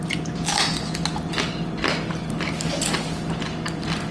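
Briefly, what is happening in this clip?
Close-up chewing and biting while eating noodles and raw vegetables, with a few sharp crunchy clicks.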